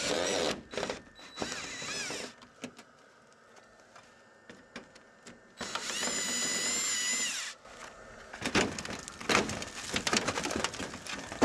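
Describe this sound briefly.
Power drill run in short trigger pulls, its whine rising and falling.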